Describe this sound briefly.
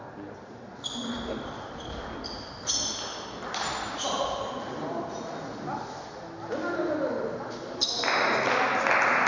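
Large sports-hall ambience with scattered sharp clicks of table tennis balls, short high-pitched squeaks and background voices.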